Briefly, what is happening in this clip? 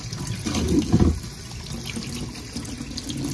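A tap running steadily into a stainless steel sink, the water splashing over hands being washed.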